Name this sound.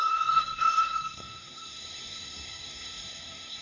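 steam whistle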